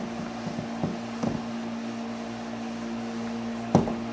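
Whiteboard eraser rubbing across the board in short strokes, with a sharper knock about three and a half seconds in, over a steady background hum.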